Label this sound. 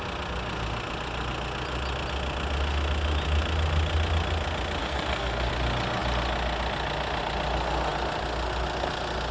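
car engine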